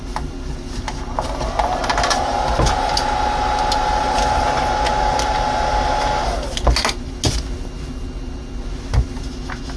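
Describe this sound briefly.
Clicking and rattling of plastic plug connectors and wire leads being handled and pushed into a Spektrum S2100 smart charger, over a steady low hum.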